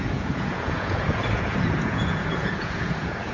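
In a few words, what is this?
outdoor ambience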